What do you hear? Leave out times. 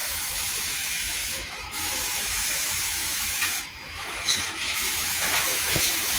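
Swissmex backpack pressure sprayer hissing steadily as disinfectant mist comes from its wand nozzle.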